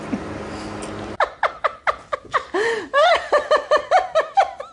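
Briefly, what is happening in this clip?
People laughing.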